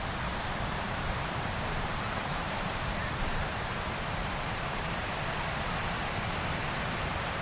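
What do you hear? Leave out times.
Surf washing in steadily, with wind rumbling on the microphone.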